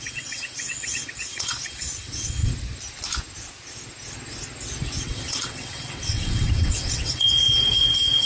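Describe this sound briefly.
Outdoor wetland ambience of insects and birds chirping in a repeating high trill.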